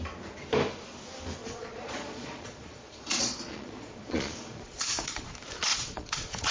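Kitchen items being handled and put away: scattered sharp knocks and clatters of containers on a counter and in a drawer, with a short rustle in the middle and a quick run of crisp clicks near the end as a foil lid is peeled off a plastic cup.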